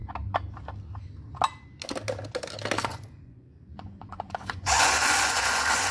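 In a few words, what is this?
electric screwdriver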